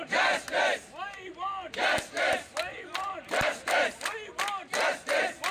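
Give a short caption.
A crowd of protesters loudly chanting slogans in unison, in a steady rhythm.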